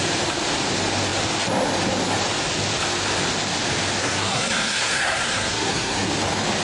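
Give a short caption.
Factory machinery running: a steady, even rushing noise with a faint low hum underneath.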